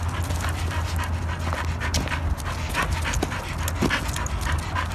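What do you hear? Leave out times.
A dog panting steadily, over a steady low rumble and scattered light clicks.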